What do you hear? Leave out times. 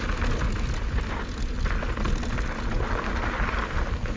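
Mountain bike riding fast down a dry dirt and gravel trail: knobby tyres rolling and crunching over loose stones, with rattling from the bike and wind rushing over the microphone.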